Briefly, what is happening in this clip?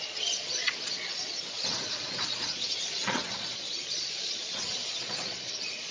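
Dense, high-pitched chorus of many caged birds chirping and calling at once, steady throughout.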